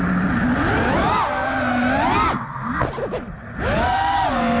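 A 5-inch FPV quadcopter's brushless motors and props whining as the throttle goes up and down, the pitch climbing and falling several times, with the throttle backed off for a moment about three seconds in, over a rush of wind on the onboard microphone.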